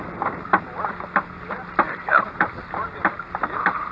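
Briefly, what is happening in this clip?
Boat thumper's rubber mallet knocking on the hull.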